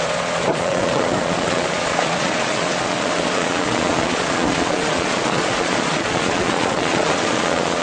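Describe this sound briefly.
Mercury 3.3 two-stroke outboard motor running steadily at constant speed while being run in, pushing the inflatable boat, with wind and water noise over it.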